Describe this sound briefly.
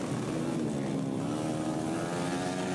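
Small motocross bike engines revving hard and easing off as the riders race past. Their pitch rises and falls continually, and several engines overlap.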